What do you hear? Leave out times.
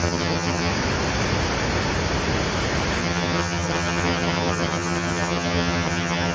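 Waterfall rushing over rocks: a loud, steady rush of white water.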